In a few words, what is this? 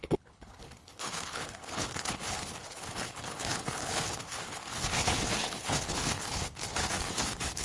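plastic bag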